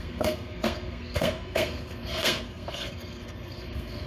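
Sharp plastic clicks and knocks from a Ryobi P782 tripod stand light being handled and lowered, about five in the first three seconds. A faint high chirp repeats about twice a second behind them.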